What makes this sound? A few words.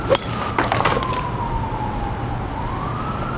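siren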